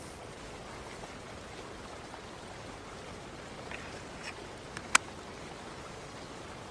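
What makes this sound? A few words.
knife sheath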